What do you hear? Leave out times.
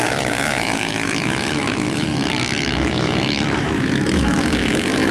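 Motocross dirt-bike engines revving on the track, the pitch rising and falling continuously as riders open and close the throttle over the jumps and corners.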